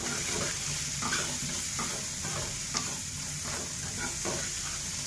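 Onion-tomato masala frying in oil in a non-stick kadai, with a steady sizzle, while a spatula stirs it in repeated scraping strokes about once or twice a second.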